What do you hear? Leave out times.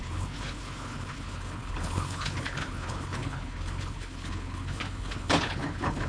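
Backhoe's diesel engine running steadily as its bucket pushes down a brick-and-plaster wall.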